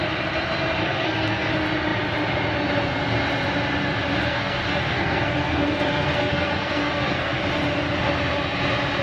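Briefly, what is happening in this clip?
Boeing 777-300ER's twin GE90-115B turbofans running at low thrust while the airliner taxis.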